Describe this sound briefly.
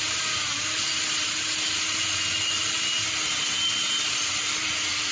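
Electric angle grinder with a wire wheel brush running continuously, scrubbing rust and worn paint off the metal base of an old saw.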